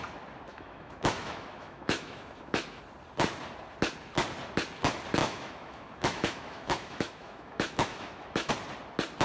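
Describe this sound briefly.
Emperor Fireworks' Thor's Hammer 42-shot firework cake firing its shots one after another.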